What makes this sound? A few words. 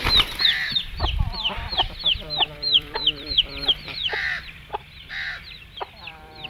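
chickens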